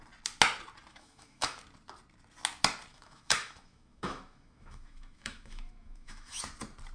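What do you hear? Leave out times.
Hands handling a trading-card box and its packaging: cardboard and plastic rustling with a series of short sharp clicks and taps.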